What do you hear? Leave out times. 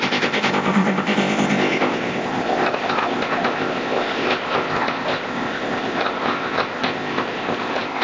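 Steam locomotive working hard.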